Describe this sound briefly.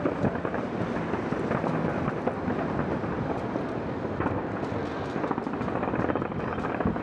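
Large fireworks display heard from a distance: a continuous rumble of many shells bursting.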